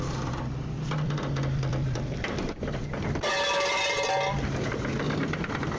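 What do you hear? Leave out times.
Half-track's White engine running steadily as the vehicle rolls out along the street.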